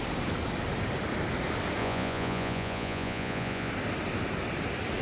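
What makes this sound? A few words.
ocean waves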